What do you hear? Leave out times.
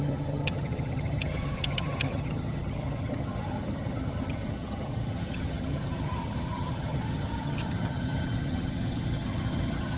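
Honda Gold Wing's flat-six engine running steadily at low speed as the touring motorcycle rolls slowly over a dirt surface.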